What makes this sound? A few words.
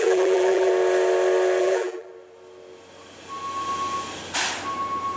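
steam whistle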